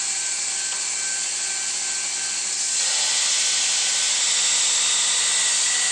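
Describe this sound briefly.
Belt grinder running steadily with a hum, while the steel of a chef's knife blank is pressed against the moving abrasive belt to profile its outline. Several grinding passes each add a loud hiss over the motor.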